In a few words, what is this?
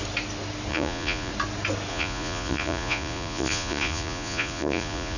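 ticking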